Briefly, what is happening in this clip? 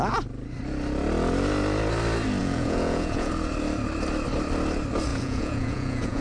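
Honda CRF250F's single-cylinder four-stroke engine running under way on a trail ride, its revs rising and falling again and again as the throttle is opened and closed.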